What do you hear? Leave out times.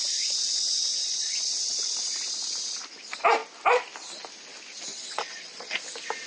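Puppies eating water-softened kibble from plastic bowls: scattered small clicks and smacks of chewing.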